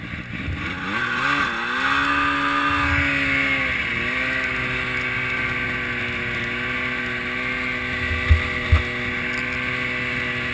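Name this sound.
snowmobile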